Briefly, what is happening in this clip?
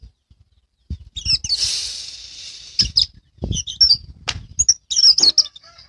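Oriental magpie-robin (kacer) singing in its cage.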